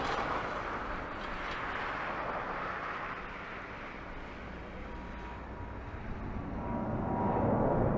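Boeing 737-700's CFM56-7B turbofan engines at take-off climb thrust, a steady jet roar that grows louder over the last few seconds as the aircraft climbs toward overhead. A thin whine comes in about five and a half seconds in.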